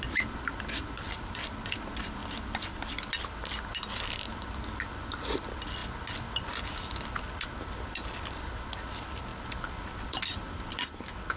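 A spoon clinking and scraping against a ceramic bowl as the last of the porridge is spooned up: many small sharp clicks, with a few louder knocks about nine and a half to ten and a half seconds in.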